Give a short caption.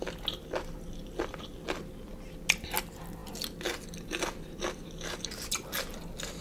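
Close-miked chewing of crunchy pig ear cartilage: irregular crunches and mouth clicks, loud at times.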